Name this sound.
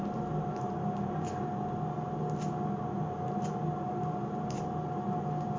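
sugar wax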